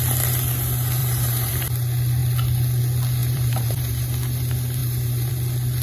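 Burger buns, egg and shami patty sizzling in oil in a frying pan, a steady hiss with a few faint ticks, over a steady low hum.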